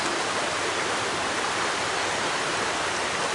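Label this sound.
river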